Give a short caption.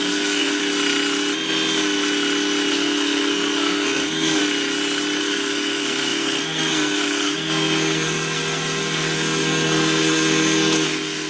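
Bench-top combination belt and disc sander running, with a wooden box held against the belt to sand it. The motor hum stays steady but shifts slightly in pitch several times.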